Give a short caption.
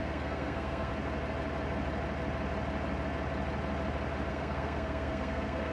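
International 966 tractor's diesel engine idling steadily, heard from inside its cab.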